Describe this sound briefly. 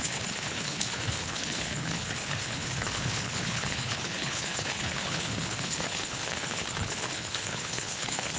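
Steady rain falling, an even hiss, with a thin high-pitched pulsing tone running over it.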